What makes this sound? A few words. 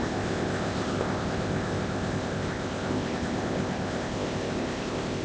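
weir water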